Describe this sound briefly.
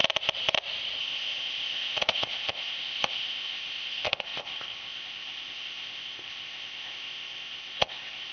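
HF35C RF analyzer's loudspeaker crackling in short bursts of clicks at irregular intervals over a steady high hiss: the audio rendering of a GE smart meter's pulsed radio transmissions.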